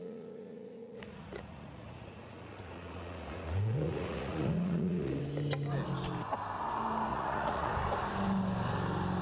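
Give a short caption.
A 2008 Ford Shelby GT500 hill-climb car's supercharged V8 pulling up a mountain road.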